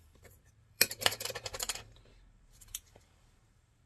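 Metal and plastic extruder die discs clicking and rattling as they are handled and set down on a wooden table. There is a sharp click about a second in, a quick run of small clicks, then one more click near the end.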